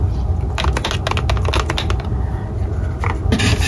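Paintbrush scrubbing in a pan of watercolour paint to load the bristles: faint scratchy rubbing with a scatter of small ticks, most of them in the first half and another scratchy patch near the end.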